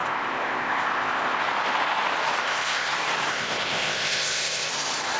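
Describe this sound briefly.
Steady city street traffic noise at night, a continuous rush of engines and tyres.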